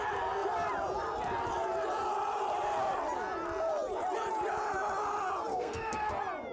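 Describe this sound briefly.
Crowd of spectators yelling and cheering, many voices shouting over one another, the reaction to a fight being finished.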